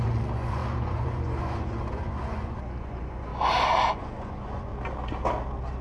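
A steady low engine hum. A brief loud rushing noise breaks in about three and a half seconds in.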